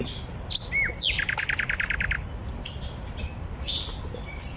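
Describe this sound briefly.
Small birds chirping and trilling.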